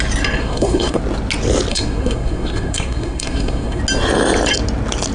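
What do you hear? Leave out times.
Close-up eating sounds: chewing ginseng chicken soup (samgyetang), with chopsticks and a metal spoon clinking against the pots, in short scattered bursts over a steady low room hum.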